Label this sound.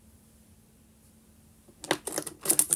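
handling noise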